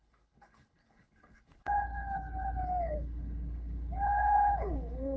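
A small dog howling, starting about two seconds in after near quiet: a long held howl that sags in pitch at its end, then a second howl that breaks into wavering, falling notes. A steady low hum lies under it.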